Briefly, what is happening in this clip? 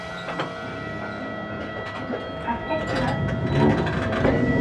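Gakunan Railway 7000 series electric railcar pulling away from a stop.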